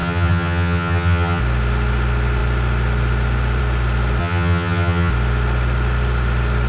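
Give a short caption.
John Deere 310G backhoe's four-cylinder diesel engine idling steadily, with a few brief knocks.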